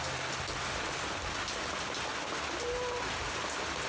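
Steady rain falling, an even hiss with many scattered drop ticks.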